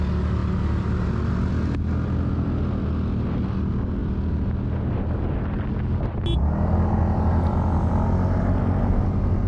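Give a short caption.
Hero Destiny 125 scooter's single-cylinder engine running at steady riding speed: a steady drone under heavy low rumble.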